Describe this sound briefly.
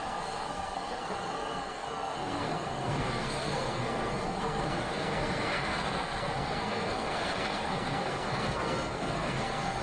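An R32 subway car running on elevated track, its wheels rolling on the rails.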